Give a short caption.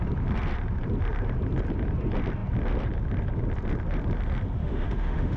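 Wind buffeting the microphone of a camera riding along in a bicycle race at speed: a steady, heavy low rush with no let-up.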